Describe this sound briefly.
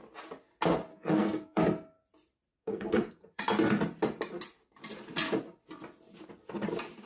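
Bread maker pan knocking and clattering against the machine's baking chamber as it is twisted and worked onto the round drive fitting.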